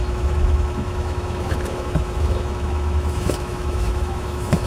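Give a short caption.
A few light plastic clicks and knocks as a folding desk fan is handled and pulled up from its storage base, over a steady low hum and an uneven low rumble that comes and goes.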